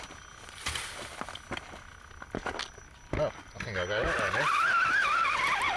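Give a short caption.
Scattered clicks and knocks of a radio-controlled rock crawler working over rock and dry leaves.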